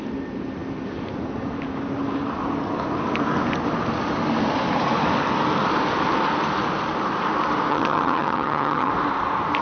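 Road traffic noise: a steady rush of car tyres and engines with a low hum under it, growing louder about three and a half seconds in and staying up.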